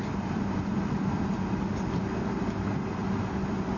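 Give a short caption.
Cabin noise of a Boeing 757-200 taxiing, its Pratt & Whitney PW2037 turbofans at idle: a steady hum with a low drone, heard from inside the cabin. A few faint clicks and rattles come through here and there.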